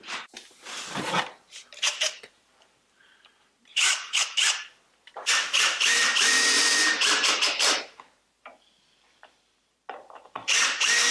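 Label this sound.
cordless drill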